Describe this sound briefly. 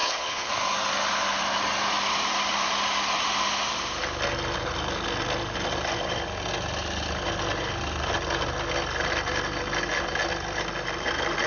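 A circular saw runs steadily, cutting wooden strips.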